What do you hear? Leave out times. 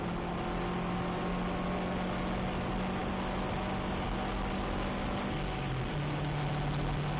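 Subaru WRX's turbocharged flat-four engine pulling hard at track speed over heavy wind and road noise.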